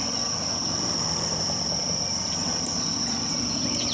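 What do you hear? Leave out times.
Insects droning at one steady high pitch, with faint high chirps now and then.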